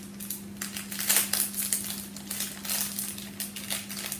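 Small plastic accessory packet crinkling as fingers pick it open: faint, irregular crackles over a steady low hum.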